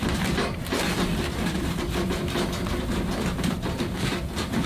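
A cloth rag rubbing and wiping over the stainless steel body of a portable charcoal grill in repeated strokes, over a steady low hum.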